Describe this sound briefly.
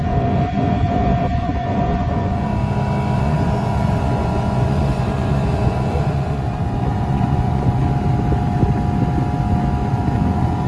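Outboard motor of a boat running steadily at speed on the water, its engine note shifting a few times, with wind rushing over the microphone.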